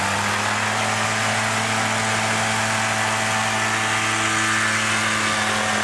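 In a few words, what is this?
ultralight engine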